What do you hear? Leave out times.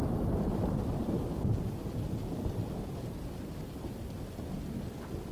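Thunder rumbling through a thunderstorm.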